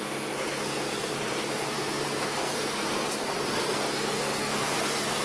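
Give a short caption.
Caterpillar crawler dozer's diesel engine running steadily under load as it pulls a blade plough through the soil, growing gradually louder as the machine approaches.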